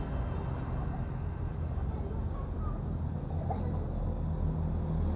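Crickets chirring in one steady, unbroken high-pitched trill, with a low rumble underneath.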